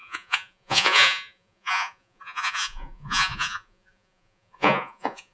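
Irregular clicks, taps and brief scraping rustles from handling a small plastic pot of gel food colouring and a paintbrush working the colour into cornstarch dough in a plastic tub, loudest a little over half a second in.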